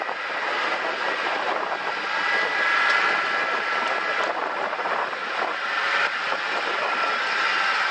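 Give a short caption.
Jeep driving along a dirt trail: a steady rush of tyre and road noise with the vehicle running, and a faint steady whine on top.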